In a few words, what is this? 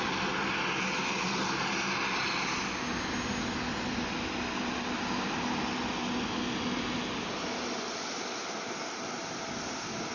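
jet engine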